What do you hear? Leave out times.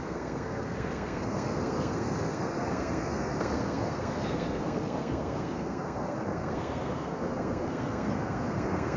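Ocean surf breaking on a beach: a continuous wash of waves, louder and quieter in stretches.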